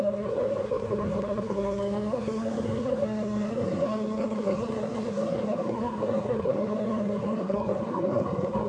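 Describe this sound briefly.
Pickup truck engines running hard at steady high revs under load in a tug-of-war pull. The note wavers a couple of times.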